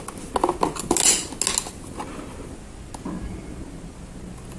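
Plastic case of a Rimmel eyeshadow palette being picked up and handled: a handful of light plastic clicks and knocks between about half a second and two seconds in, the sharpest just past one second, followed by faint handling sounds.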